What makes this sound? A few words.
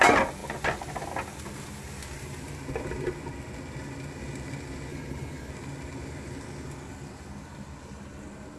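frying food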